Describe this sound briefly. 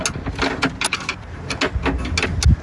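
Open-end wrench clicking and clinking against the nuts on a Ford Model A's radiator bracing rods as they are tightened: a string of light, irregular metal ticks.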